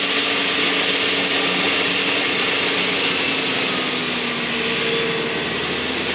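Compact tractor's engine running steadily as it pulls a turf-grooming implement that rakes dead grass out of the lawn. The sound slowly fades as the tractor moves away.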